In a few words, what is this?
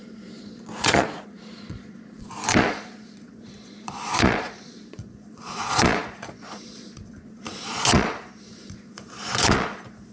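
kitchen knife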